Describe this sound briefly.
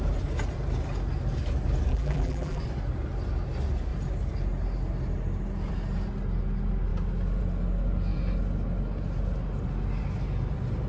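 Steady car road noise heard from inside the cabin while driving: low engine and tyre rumble.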